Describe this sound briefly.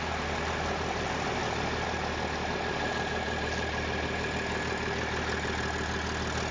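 Diesel drag truck engine idling steadily.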